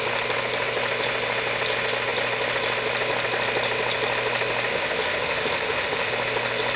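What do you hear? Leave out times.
Modified Visible V8 model engine running steadily at slow idle, about 773 RPM, during its run-in on a test stand: an even mechanical whir.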